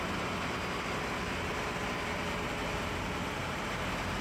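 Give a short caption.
A vessel's engines running steadily, heard inside the engine room: a loud, even drone with a deep hum underneath.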